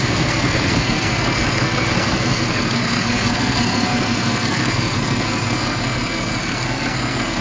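Lamborghini 1506 tractor's diesel engine idling steadily.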